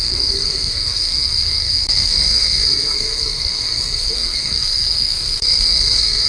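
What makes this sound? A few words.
animal chorus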